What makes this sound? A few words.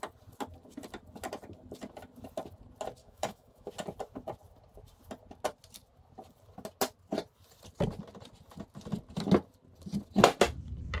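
ratchet wrench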